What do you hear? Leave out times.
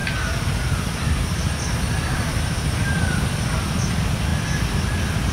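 Distant MLW RSD-34 diesel locomotive running with a low, steady rumble as it approaches slowly.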